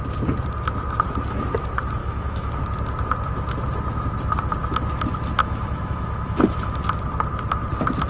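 A Maltese puppy's claws tapping and clicking on a hard floor as it scampers about, in irregular light taps with a louder knock about two-thirds of the way through. A faint steady tone runs underneath.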